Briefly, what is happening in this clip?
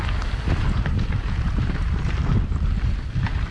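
Wind buffeting the camera microphone of a moving mountain bike, a heavy low rumble, with scattered clicks and rattles from the bike.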